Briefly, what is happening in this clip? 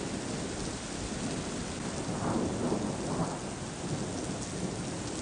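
Heavy rain pouring steadily in a supercell thunderstorm.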